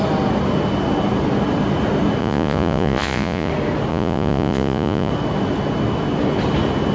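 Automatic couplers of an H5 series Hayabusa shinkansen and an E6 series Komachi coupling nose to nose: a single sharp clunk about three seconds in as the couplers lock together, over a steady mechanical hum with a faint high tone.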